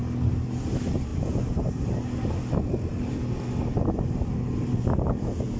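Motorboat engine running at a steady pitch, with wind and rushing water swishing over it.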